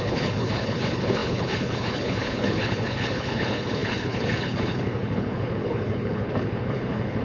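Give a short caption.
Railroad motorcar (track speeder) running along the rails: its small engine runs steadily under the rolling noise of the steel wheels, with faint clicks as they pass over rail joints.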